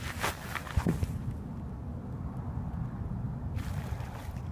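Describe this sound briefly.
Handling noise from a handheld phone microphone.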